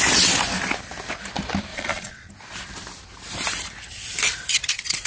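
Cardboard boxes scraping and rustling against each other as they are pulled out of a large carton. The noise is loudest in the first second, with scattered knocks and taps later.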